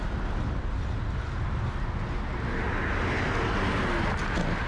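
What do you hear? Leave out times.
Cars passing on a city street, heard from a moving bicycle.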